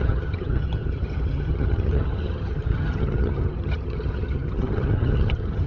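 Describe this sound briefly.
Steady wind rumble on the microphone of a camera riding low on the sea, with choppy water sloshing around the board.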